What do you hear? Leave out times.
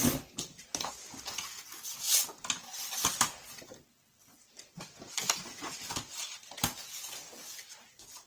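Paper being trimmed and handled: scattered clicks, rustles and short scraping strokes, with quiet gaps between.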